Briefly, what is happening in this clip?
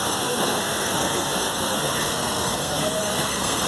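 Waterfall crashing into its pool: a loud, steady rush of falling water.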